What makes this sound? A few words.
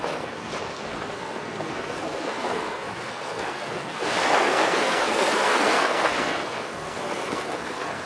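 ocean waves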